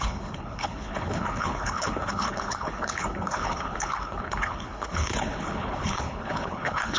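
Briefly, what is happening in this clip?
A Samoyed biting and chewing a raw cucumber, with crunches at irregular intervals.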